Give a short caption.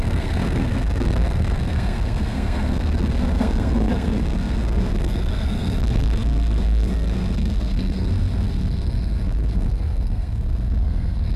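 Tram running along its track, heard from inside at the front: a steady heavy rumble of wheels on rails.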